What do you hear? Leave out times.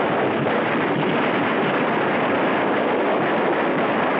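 A steady, dense roar of battle: naval and air bombardment of the shore, with gunfire and explosions running together into one continuous noise without separate distinct blasts.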